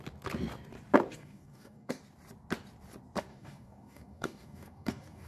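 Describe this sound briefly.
A tarot deck being shuffled by hand.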